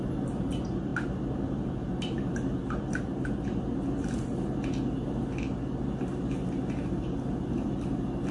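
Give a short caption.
Steam espresso machine brewing: coffee trickling and dripping into a glass mug as scattered small drips and splutters, over a steady low hum from the machine.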